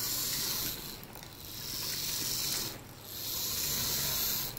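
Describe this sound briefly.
Fleischmann V 60 H0 model locomotive chassis, its motor and gear train running with a high whirring hiss.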